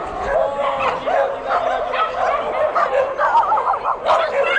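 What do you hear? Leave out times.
A large pack of dogs barking and yipping at once, many barks overlapping without a break. The dogs have just been let out of their pen.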